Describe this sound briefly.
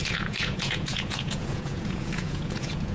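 Slime squeezed out of a plastic piping bag.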